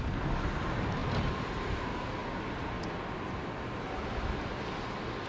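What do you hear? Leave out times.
Low outdoor rumble of traffic and wind on the microphone.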